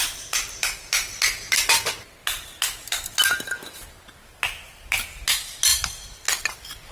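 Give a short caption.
Sharp knocks of a blade being struck down through a small upright stick of firewood, splitting it into kindling. A few light taps come first.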